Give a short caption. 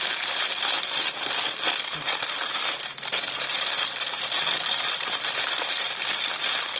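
A clear plastic bag packed with small zip bags of diamond-painting drills being handled and squeezed, crinkling without a break.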